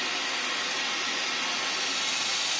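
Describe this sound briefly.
Water mist gun spraying a high-pressure jet of water mist: a loud, steady hissing rush.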